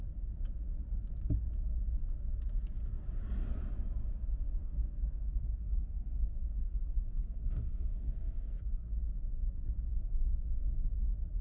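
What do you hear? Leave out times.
Steady low rumble of a vehicle driving along a road, engine and road noise together.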